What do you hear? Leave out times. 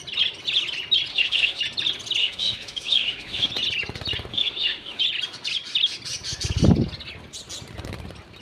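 A colony of budgerigars chattering: a dense run of quick, overlapping chirps and warbles.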